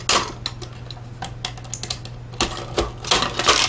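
Plastic and metal clicks and clacks of a small screwdriver and hands working a circuit board loose from a DVD drive's plastic loader frame: a sharp click a quarter second in, scattered ticks, then a quick run of rattling clacks near the end. A low steady hum runs underneath.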